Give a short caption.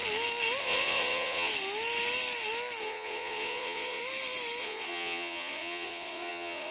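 Die grinder with a carbide cutting bit cutting into the curb-rashed lip of an aluminum wheel, clearing dirt and rounding off the sharp gouge edges. Its whine wavers up and down in pitch as the bit is worked lightly along the damage, with a steady hiss above it.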